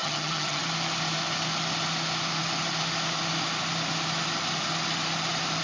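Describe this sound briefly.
John Deere W550 combine harvester running at work in barley, its engine and threshing gear giving a steady drone, with the unloading auger discharging grain into a trailer and a John Deere tractor running alongside.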